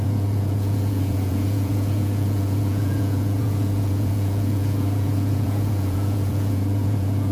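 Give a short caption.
Hammer tapping buttress nails into a leather heel block.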